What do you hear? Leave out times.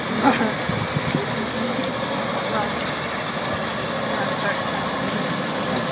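Open-air ambience with indistinct background voices and some wind on the microphone.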